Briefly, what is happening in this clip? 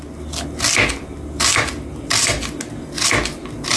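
Knife slicing a peeled onion on a cutting board.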